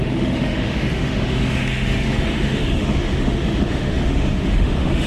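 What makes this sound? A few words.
diesel locomotive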